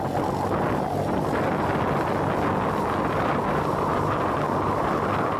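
Wind rushing and buffeting over the microphone of a moving motorcycle, steady throughout, with the bike's engine faintly underneath.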